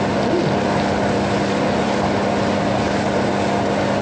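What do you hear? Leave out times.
Kway teow noodles, bean sprouts and greens being stir-fried in a hot nonstick pan: a sizzle with the occasional scrape and tap of a wooden spatula, over a steady motor hum.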